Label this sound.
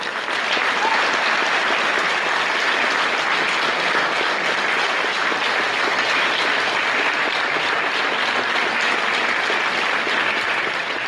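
applause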